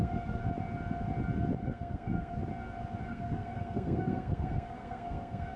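Railway level-crossing warning bell ringing steadily as a Kotoden electric train rolls slowly toward the crossing, with the low rumble and knocking of its wheels on the rails underneath.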